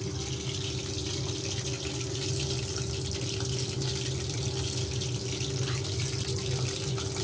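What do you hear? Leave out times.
Battered chicken pakoras deep-frying in hot oil in a kadai: a steady sizzle full of fine crackles, with a steady hum underneath.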